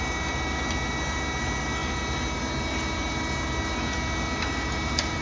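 Steady mechanical hum with several steady tones, from the soap stamping machine and workshop, while the steel mold base is being fixed in place. Near the end, two sharp metallic clicks of tools or parts against the steel mold.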